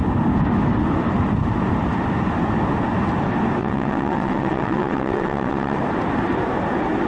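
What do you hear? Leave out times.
Falcon 9 first stage's nine Merlin 1D engines firing in ascent, a steady rumbling roar that slowly grows fainter.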